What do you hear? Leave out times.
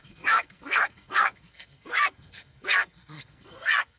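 Yorkshire terrier barking repeatedly at the sweeping windshield wipers, about eleven sharp, high-pitched barks, some coming in quick pairs.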